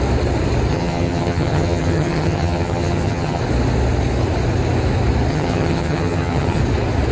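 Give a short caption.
Steady rush of flowing creek water, even and unbroken, with a faint low hum underneath.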